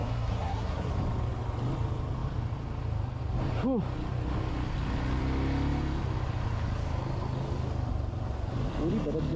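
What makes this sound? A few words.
motorcycle engine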